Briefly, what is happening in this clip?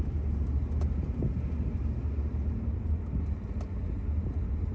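1963 Ford Thunderbird's V8 running steadily while the car cruises, with a continuous low rumble of engine and road noise.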